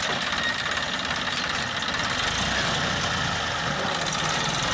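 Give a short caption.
Massey Ferguson 1035 DI tractor's three-cylinder diesel engine running steadily under load while pulling a tined cultivator through ploughed soil.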